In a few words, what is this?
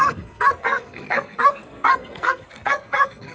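dog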